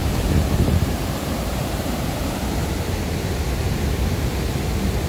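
Steady rushing roar of a large waterfall, the 38-metre Cascada El Meco, in heavy flow.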